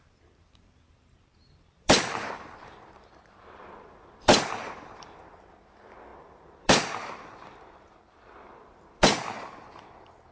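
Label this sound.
blank pistol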